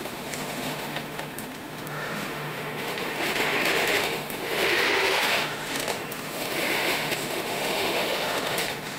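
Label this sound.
ball bearings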